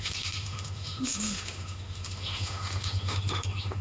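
Rustling of leaves and branches with crackling footsteps on dry ground litter, an irregular scatter of short crackles over a low steady hum.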